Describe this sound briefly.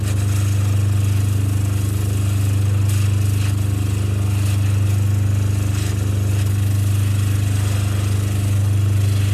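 Baldor bench motor running steadily with sandpaper on its shaft, a steel gun frame pressed against it to sand off deep rust: a constant motor hum under a rough sanding hiss.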